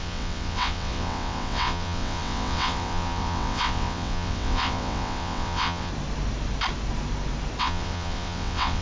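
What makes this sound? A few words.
clock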